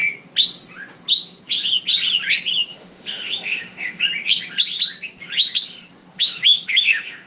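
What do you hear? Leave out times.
Female red-whiskered bulbul calling: quick bursts of sharp, high chirps and chatter.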